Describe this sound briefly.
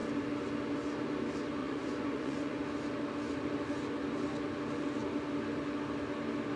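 A steady low mechanical hum, with faint short scrapes of a Gold Dollar 66 straight razor being drawn through shaving lather and stubble.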